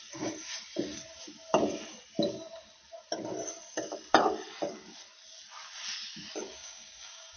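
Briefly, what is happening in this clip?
A steel spoon stirring and scraping a sautéing mixture in a metal kadai.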